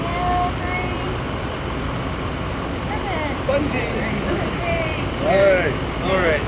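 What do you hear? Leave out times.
Scattered voices of a small group talking and calling out in short snatches over a steady low rumble.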